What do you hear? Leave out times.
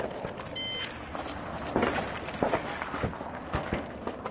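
Rapid strings of gunshots from a competition shooter engaging targets on a three-gun stage. The shots come in quick clusters of several.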